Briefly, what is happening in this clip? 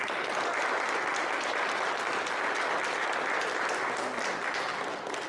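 Audience applauding as a grand piano piece ends: the piano's last notes die away.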